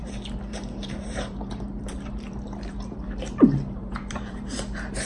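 Two people slurping and chewing forkfuls of instant ramen noodles, with small wet mouth smacks and fork clicks. About three seconds in comes a short falling vocal sound.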